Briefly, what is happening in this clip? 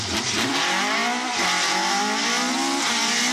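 Rally cars driven flat out, one after another: engines revving hard, their pitch climbing through each gear and dropping at the gear changes.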